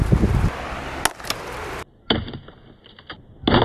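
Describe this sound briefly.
Electric desk fan being broken apart while running.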